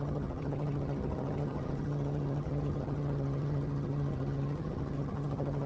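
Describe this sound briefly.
Helicopter's rotor and engine heard from inside the cockpit, running steadily as it air-taxis low along a taxiway, with a strong, steady low hum under a dense, even din.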